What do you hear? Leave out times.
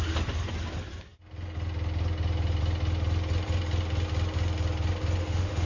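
Polaris Ranger 6x6 side-by-side's engine running steadily as it drives along, heard from inside the cab.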